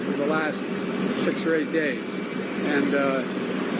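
A man's voice speaking, with a steady low hum beneath it.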